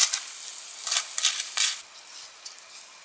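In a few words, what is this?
spoon scraping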